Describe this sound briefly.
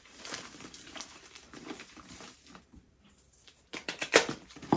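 Dyed gym chalk being crushed, with irregular bouts of crisp crunching and crumbling broken by short pauses.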